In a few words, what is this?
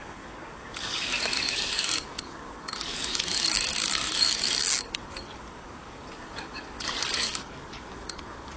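fishing reel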